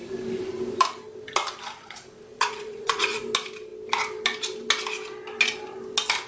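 Metal spoon scraping and clinking inside a stainless steel mixer-grinder jar while scooping thick ground green chutney out of it. There are a dozen or so sharp clinks and scrapes, starting about half a second in.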